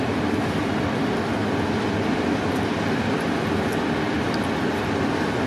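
Steady roar of ocean surf, rows of whitewater breakers rolling onto the beach, mixed with the noise of a moderate onshore wind.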